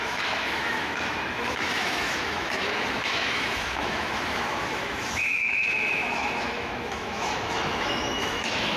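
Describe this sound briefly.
Ice hockey play in an arena: sticks and puck clacking, thuds against the boards, and voices of players and spectators echoing in the rink.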